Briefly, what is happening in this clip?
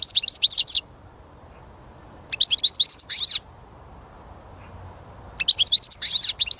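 European goldfinch singing.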